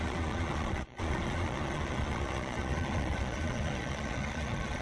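A heavy diesel engine running steadily at idle, deep and even. It drops out for a moment about a second in, then carries on.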